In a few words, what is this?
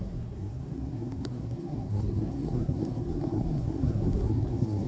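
bicycle ride noise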